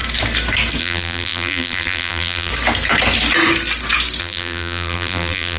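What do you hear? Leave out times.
Pastéis frying in hot oil in an aluminium pot, a steady sizzle, with a metal slotted spoon clinking and scraping against the pot as they are turned and lifted.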